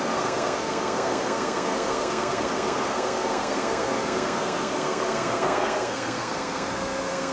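Niigata HN50A CNC horizontal machining center running under power: a steady mechanical hum with several held whining tones from its motors and drives. About six seconds in there is a short swell, after which the running note drops a little and changes pitch.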